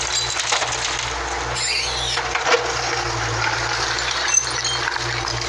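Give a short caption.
Mini excavator and site dumper engines running steadily while broken masonry rubble clatters and cracks as the excavator bucket tips it into the dumper.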